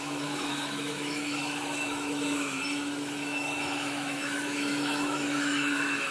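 Upright vacuum cleaner running steadily on carpet: a constant motor tone with a rushing of air over it as the powered head is pushed along.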